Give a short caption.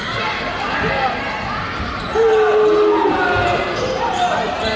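Indoor volleyball rally on a hardwood gym court: sneakers squeaking in short chirps, a few knocks of the ball being played, over the chatter and calls of players and spectators.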